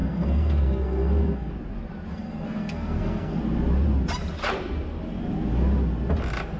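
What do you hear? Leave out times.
Toyota counterbalance forklift running and manoeuvring, its motor and hydraulics whining up and down in pitch as it drives and turns, with several sharp clanks from the mast and load along the way.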